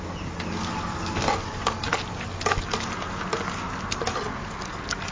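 Irregular clinks and knocks of a metal noodle strainer basket and utensils against a stainless steel pot as shredded greens are blanched in hot water, over a steady low hum.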